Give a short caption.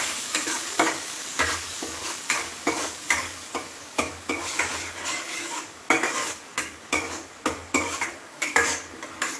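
Water-soaked spice masala frying in hot oil in a kadhai, sizzling, while a metal spoon stirs and scrapes the pan in short repeated strokes.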